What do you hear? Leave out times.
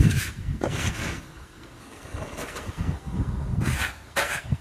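Wooden plastering float rubbing and scraping over fresh cement plaster on a wall, in irregular strokes with short pauses between them.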